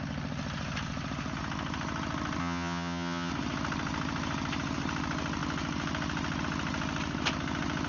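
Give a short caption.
Kubota RT140 walk-behind tractor's single-cylinder diesel engine running steadily as it ploughs wet paddy mud. A couple of sharp clicks stand out.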